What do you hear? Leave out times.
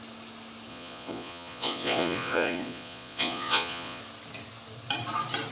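Chicken and whole green chillies frying in a metal pot, a steady low sizzle.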